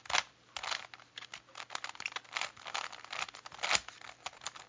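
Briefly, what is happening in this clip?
A plastic 3x3 speed cube being turned by hand: quick flurries of clicking, clattering layer turns with short pauses between them.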